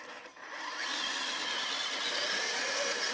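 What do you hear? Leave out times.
Electric motors and gear drivetrains of RC crawler trucks, a Traxxas TRX-6 6x6 and an Axial SCX10, whining under throttle as they climb a dirt bank.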